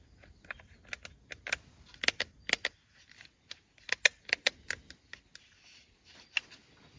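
Irregular small, sharp plastic clicks and taps from a Nissan Frontier's power window master switch panel being handled and worked in the hands, with a few louder clusters of clicks partway through.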